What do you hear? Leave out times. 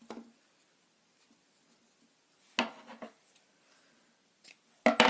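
Scissors cutting a length of ribbon: a few short, separate snips and rustles.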